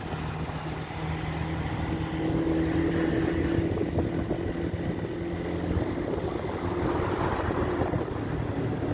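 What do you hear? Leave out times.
Motorcycle engine running at a steady cruise, heard close up from the rider's seat, over a haze of wind and road noise.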